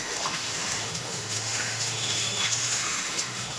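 Water splashing and trickling as a cat is washed by hand, with a hand dipping into a tub of water.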